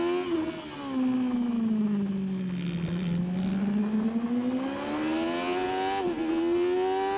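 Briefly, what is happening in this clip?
Sport bike engine heard from on board at track speed, its pitch climbing under throttle and sinking off it as the bike goes through corners, with a few sudden jumps in pitch at gear changes, over a rush of wind noise.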